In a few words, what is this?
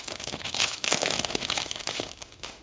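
foil wrapper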